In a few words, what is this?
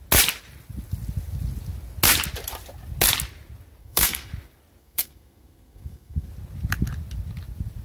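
rifle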